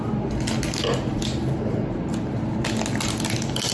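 Scattered light clicks and clatters of small hard objects being handled, over a steady low hum; the sharpest click comes just before the end.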